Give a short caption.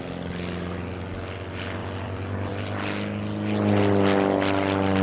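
Propeller-driven aerobatic biplanes flying a display: engines droning, with pitch and loudness swinging up and down as the planes climb, dive and pass, several engine notes overlapping.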